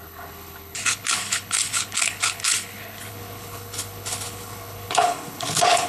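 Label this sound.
keyboard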